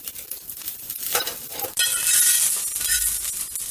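A tempering of mustard seeds, sesame seeds and curry leaves sizzling and crackling in hot oil on a dosa tawa, stirred with a metal spatula that scrapes the pan. The sizzle grows louder for a moment about two seconds in.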